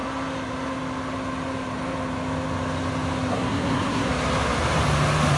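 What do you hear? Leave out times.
Truck diesel engines running on a steep hairpin bend.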